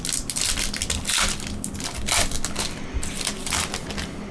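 Foil wrapper of a trading-card pack torn open and crinkled by hand: a run of short rips and crackles, the loudest about one and a half seconds in.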